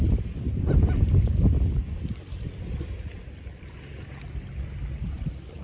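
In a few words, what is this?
wind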